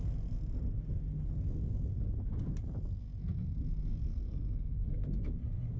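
Boat engine running steadily under way, with water rushing in the wake behind the stern. A few faint clicks cut in about halfway through and again near the end.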